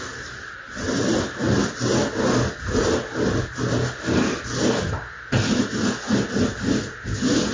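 Paint roller rolled up and down over a patched drywall wall, a rhythmic rubbing of about two strokes a second, starting about half a second in.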